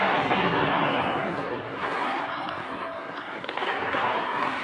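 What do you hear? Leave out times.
Ice-hockey practice sounds: skates scraping the ice in long swelling rushes, with faint sharp clacks of sticks and pucks among them.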